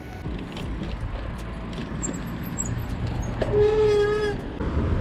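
Wind buffeting the microphone over the low rumble of a bicycle rolling along a paved path. About three and a half seconds in there is a short, steady tone lasting under a second.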